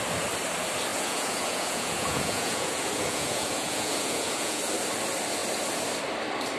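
Water running at high flow from a ceiling rain shower head, a steady dense splashing hiss of water falling onto the shower floor. The top of the hiss thins a little about five and a half seconds in.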